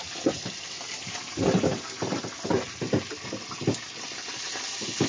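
Steady hiss of sea water around a small fishing boat, with irregular knocks and thuds on board.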